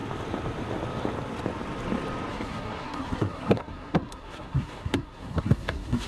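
Pickup truck running, with wind noise on the microphone, then several sharp knocks and clunks about halfway through as people climb into the cab and the door is handled.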